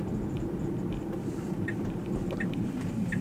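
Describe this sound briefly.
Low, steady cabin rumble of a Tesla creeping through a turn.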